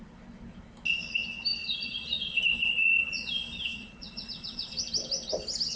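Birdsong with high descending calls and fast trills, then a low steady beat a little over two strokes a second joining near the end. This is the opening of a documentary video's soundtrack.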